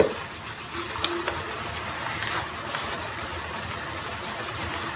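Masala paste frying in a kadai over a gas flame, sizzling and bubbling softly, with a light knock near the start.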